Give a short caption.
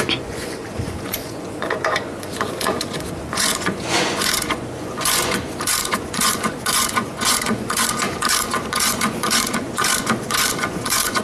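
Hand ratchet with a socket turning a brake caliper slide bolt, clicking in quick, repeated strokes.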